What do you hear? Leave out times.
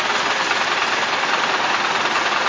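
Night street traffic: vehicle engines running and passing close by over a steady rush of road noise.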